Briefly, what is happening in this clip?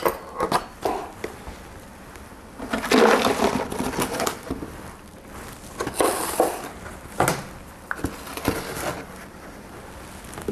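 Thin clear plastic bottles and a gallon jug handled on a countertop while a soil sample is mixed with distilled water: scattered knocks and crinkles of plastic.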